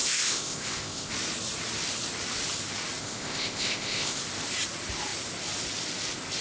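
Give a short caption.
Water from a hose spraying onto freshly laid exposed-aggregate concrete, washing the surface paste off the stones, a steady hiss.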